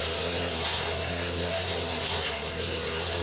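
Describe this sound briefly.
Backpack brush cutter's small petrol engine running throughout, its pitch wavering up and down as the throttle is worked.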